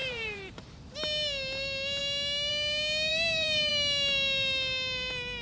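Traditional Chinese opera-style singing by a high voice: a short sliding phrase that falls away, then one long held note lasting about five seconds that rises a little and slowly sinks.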